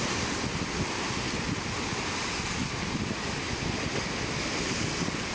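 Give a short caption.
Sea surf breaking and washing over a rocky shore in a steady rush, with wind buffeting the microphone.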